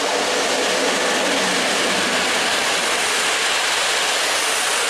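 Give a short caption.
EP09 electric locomotive hauling a TLK passenger train passing close by: a loud rush of wheels on rail that swells as it arrives and holds steady as the coaches roll past.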